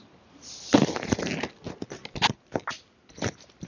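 Handling noise close to the microphone: a loud rustle about a second in, then a run of irregular sharp crackling clicks as fabric and small objects are handled at the chest.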